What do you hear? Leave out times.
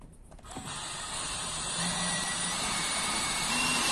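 Cordless drill-driver driving a waxed stainless steel screw into an oak rail: two short bursts.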